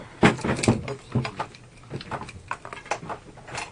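Dinner-table clatter: an irregular run of sharp clicks and knocks from cutlery and plates and from boiled lobster shells being cracked and picked apart by hand, the loudest in the first second.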